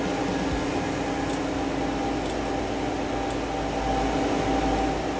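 Car engine idling: a steady, even hum.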